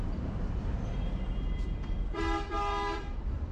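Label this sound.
vehicle horn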